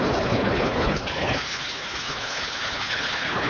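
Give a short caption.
Vintage R1/R9-series 'Arnine' subway cars rolling into the station with a heavy rumble.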